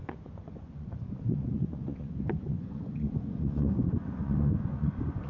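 Low, gusty rumble of wind buffeting the microphone, getting louder in the second half, with a couple of faint clicks.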